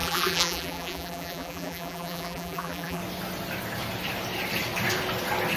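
Washing machine mid-wash: water and laundry sloshing in the drum, with irregular splashes over a steady low hum.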